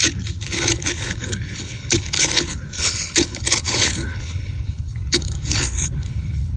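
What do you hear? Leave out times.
Small high-carbon-steel folding survival shovel digging into hard, dry ground.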